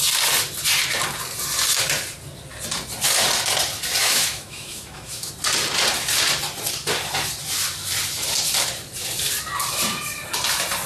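Marker pen writing on a whiteboard: a run of short, uneven scratchy strokes.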